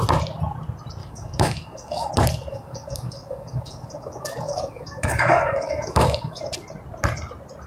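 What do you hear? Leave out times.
A basketball bouncing on an outdoor hardcourt as it is dribbled.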